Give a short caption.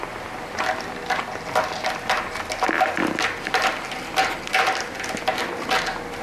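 A cat's claws scratching.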